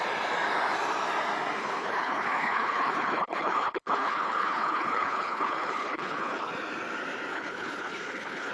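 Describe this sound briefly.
A radio-controlled model jet's turbine engine running, a steady high rushing whine whose pitch drifts up and down.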